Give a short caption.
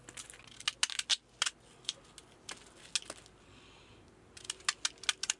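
Irregular clinks and clatters of metal kitchenware being handled, small sharp knocks coming in quick clusters.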